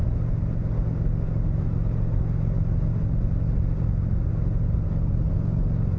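Honda Shadow V-twin motorcycle engine running steadily at cruising speed, with wind rushing past the microphone. Its note drops slightly near the end.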